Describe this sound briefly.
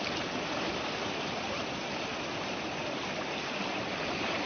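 Silty glacial meltwater river rushing steadily over gravel.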